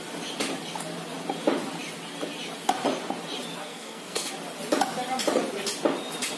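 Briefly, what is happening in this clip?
A butcher's knife working goat meat on a wooden chopping block: irregular short knocks and scrapes of blade and meat against the wood.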